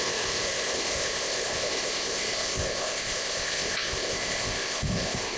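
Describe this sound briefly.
Food sizzling steadily in a steaming pot on the stove.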